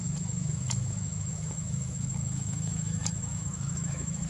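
A steady low engine-like hum, like a motor idling, runs under a continuous high-pitched insect trill, with two sharp clicks, one about a second in and one about three seconds in.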